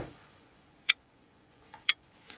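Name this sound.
clock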